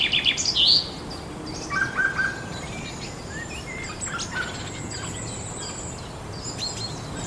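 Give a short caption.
Songbirds singing.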